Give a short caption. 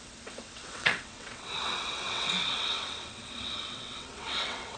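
A few sharp clicks.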